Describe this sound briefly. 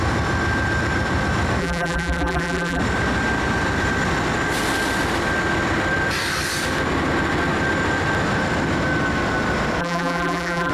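Norfolk Southern diesel freight locomotives passing close by at slow speed, engines running steadily over the rumble of the wheels on the rails.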